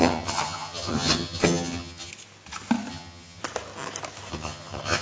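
Hands handling a cardboard phone box and its tray: a run of light knocks, clicks and rustles, the loudest about one and a half seconds in.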